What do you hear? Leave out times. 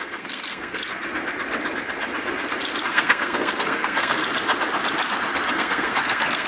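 Narrow-gauge steam train running.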